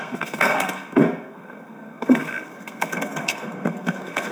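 Skateboard on concrete: a sharp wooden pop of the tail as the trick starts, then three more hard clacks of the deck and wheels hitting the concrete over the next two seconds, with lighter knocks near the end.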